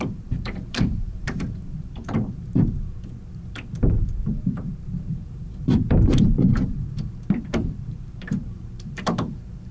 Midnight at the canoe pontoon
Recorded on a late night bicycle ride around Chuncheon lake. There is a small canoe hire business where the wooden craft are moored for the night. There was a slight breeze and lake surface was in motion, setting the canoes to knock against each other and the wharf itself. Thanks to the late hour, what is normally a noisy place was relatively free from engine sound. In the distance can be heard a 소쩍새 (Scops owl (?)).